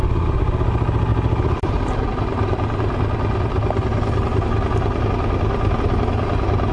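Ducati motorcycle engine running steadily at low revs while riding a gravel track, with wind noise over the microphone. The sound drops out sharply for a moment about one and a half seconds in.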